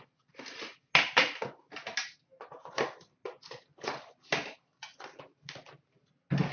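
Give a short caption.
Crinkling, crackling and rustling of plastic wrap and packaging as an Upper Deck The Cup hockey card tin is unwrapped and opened.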